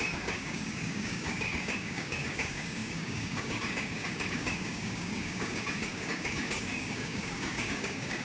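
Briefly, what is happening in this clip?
Indian Railways passenger coaches rolling past close by: a steady rumble with the clickety-clack of wheels over rail joints.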